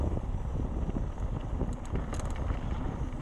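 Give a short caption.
Riding a Trek Session 9.9 downhill mountain bike fast over a rough, rooty trail: wind rushing on the action camera's microphone, tyres rumbling over dirt, and the bike's chain and frame clattering with sharp knocks over roots and drops.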